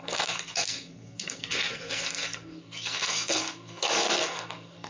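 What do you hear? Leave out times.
Paper crinkling and rustling in several short bursts as the paper-sealed lid of a clay cooking pot is handled and lifted off, over a faint steady low hum.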